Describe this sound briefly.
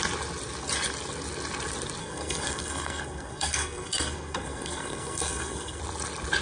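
Metal spoon stirring thick pork panaeng curry and basil leaves in a stainless steel pot, scraping and clicking against the pot now and then over a steady low hiss.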